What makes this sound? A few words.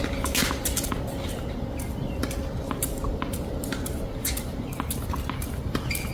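taps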